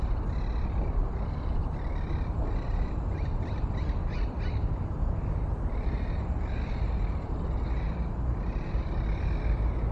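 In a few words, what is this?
animal call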